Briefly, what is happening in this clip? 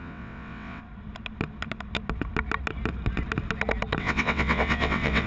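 Airflow buffeting a GoPro in flight under a swinging paraglider: a steady rush.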